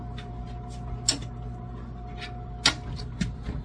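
A metal serving spoon and a stainless steel roasting pan on an oven rack give a few light clicks, about three spread across a few seconds, over a steady low hum.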